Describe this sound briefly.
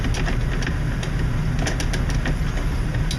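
Scattered small metallic clicks and taps as hands work parts loose on a REGNER Vincent live-steam model engine, over a steady low hum.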